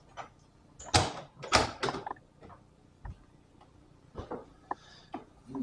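Scattered knocks and clunks, with two louder bangs about a second in, half a second apart, and a few lighter clicks after.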